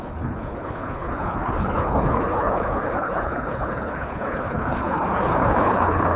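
Street traffic passing close by, a steady rushing noise that swells twice. A deep engine hum comes in near the end as a large vehicle draws alongside.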